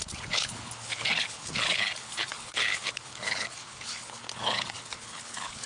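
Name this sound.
dog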